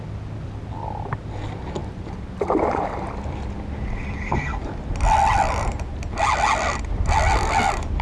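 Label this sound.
fishing reel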